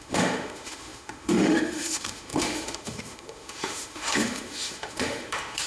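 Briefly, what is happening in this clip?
Several sharp knocks and thuds as a snowmobile's clutch shield and side panel are worked into place by hand. There are about six separate knocks.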